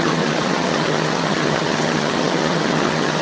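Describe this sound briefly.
River water rushing steadily in an even, continuous rush.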